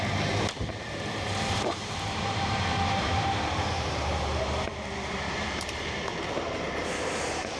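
Rumbling movement and handling noise on a body-worn action camera as its wearer moves quickly on foot, with a few sharp clicks.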